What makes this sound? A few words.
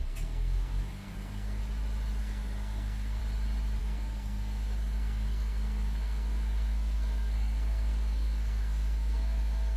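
car engine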